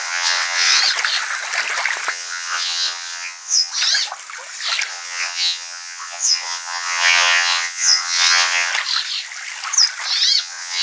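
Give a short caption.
Small waves lapping and trickling against the lakeshore, with scattered short, high bird chirps over it.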